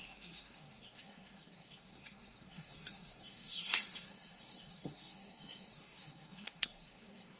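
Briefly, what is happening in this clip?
Steady high-pitched chirring of insects.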